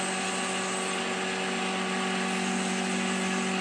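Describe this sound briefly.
End mill on a CNC milling machine cutting a circular pocket in cast iron at 2500 RPM, a steady pitched machining hum with several tones.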